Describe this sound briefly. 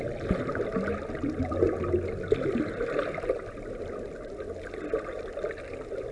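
Scuba divers' exhaled bubbles from their regulators, heard underwater as a muffled bubbling rush.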